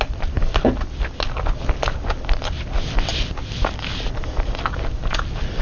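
A person chewing a mouthful of soft-bun chicken burger and biting into it again, a run of irregular small clicks, smacks and crunches.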